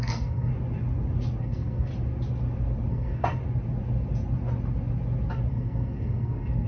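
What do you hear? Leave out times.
Hampton Bay Tiffany Sonoma ceiling fan running on medium speed with a steady motor hum.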